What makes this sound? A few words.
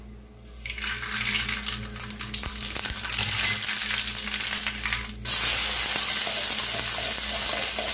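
frying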